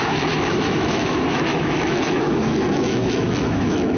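Jet noise from a Sukhoi Su-30MKM's twin Saturn AL-31F turbofans as the fighter flies its display, a loud, steady rushing sound.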